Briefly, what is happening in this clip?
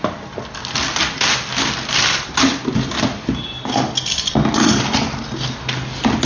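Cardboard box flaps and plastic wrapping rustling and crinkling as hands rummage in a packing box.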